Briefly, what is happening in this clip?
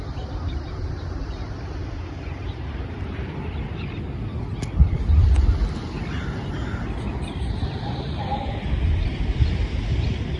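Shoreline ambience.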